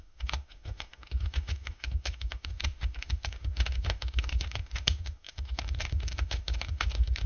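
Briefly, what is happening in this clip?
Fast typing on a computer keyboard: dense runs of key clicks.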